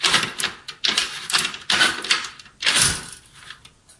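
Horizontal window blinds being raised by hand, the slats clattering in four separate pulls that fade out near the end.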